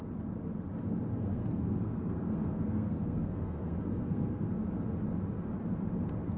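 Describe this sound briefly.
In-cabin road noise of a car driving on a motorway.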